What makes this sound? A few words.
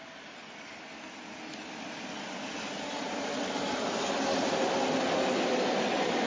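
passenger train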